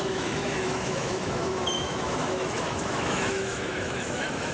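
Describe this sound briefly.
Busy street ambience: motorbike and car traffic running steadily, with people's voices mixed in.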